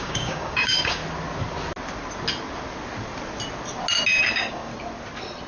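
Forks and spoons clinking against china plates and glass tea glasses: a single sharp clink about half a second in, then a quick run of ringing clinks about three and a half seconds in.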